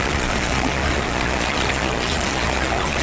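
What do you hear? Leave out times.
Seaside ambience: calm sea water gently washing and lapping among shoreline rocks, over a steady low hum.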